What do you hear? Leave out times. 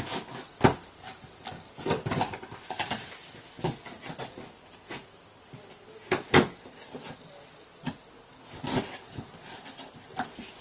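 Cardboard shipping box being torn open by hand: cardboard rustling and scraping as the tape comes off and the flaps are pulled back, with scattered sharp knocks.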